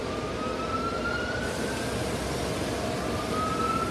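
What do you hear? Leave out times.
Car wash dryer blowers starting up one after another.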